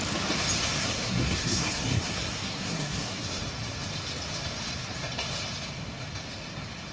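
Passenger train coaches rolling along the track as the train moves away, the sound fading steadily, then cutting off suddenly near the end.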